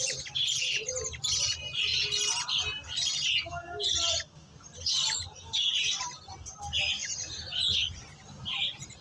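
Budgerigar chicks giving short, raspy, high-pitched begging calls over and over, about one or two a second, as they are hand-fed from a syringe.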